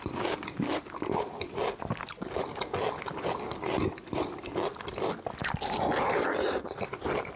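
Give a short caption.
Close-up eating sounds of half-moon watermelon: wet, crisp bites and chewing.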